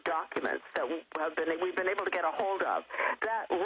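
Speech only: one person talking continuously in a radio broadcast, the voice narrow and cut off at the top like a telephone line.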